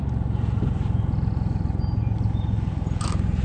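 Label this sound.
outboard motor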